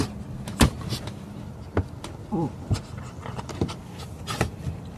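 A dog shifting and turning on blankets on the wooden floor of a dog house: scattered irregular knocks, scratches and rustles, with a short falling squeak about two and a half seconds in.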